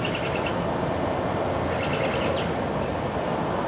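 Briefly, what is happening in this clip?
Small songbirds calling over a steady background hiss.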